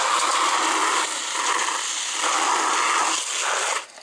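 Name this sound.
water spray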